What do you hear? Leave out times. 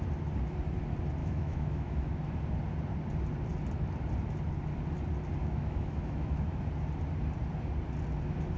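Volvo FH 500 truck driving at a steady speed: its 13-litre six-cylinder diesel runs with an even, unchanging drone over tyre and road noise.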